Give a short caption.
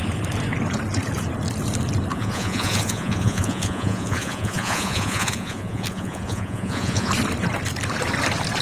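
Steady wind buffeting the microphone over a choppy sea, with scattered splashes as a multi-hook line loaded with Indian mackerel is hauled up through the water beside the boat.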